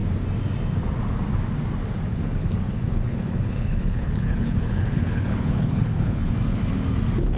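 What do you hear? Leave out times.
City road traffic: a steady rumble of vehicles.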